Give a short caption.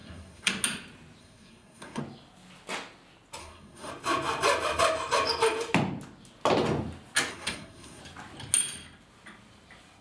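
Hand work on a wooden frame at a bench vise: a series of wooden knocks and clatter.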